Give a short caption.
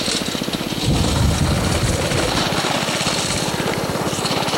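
Small go-kart engine buzzing at a distance as the kart laps a dirt track, a rapid even pulsing throughout.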